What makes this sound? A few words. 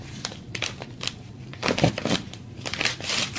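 paper envelope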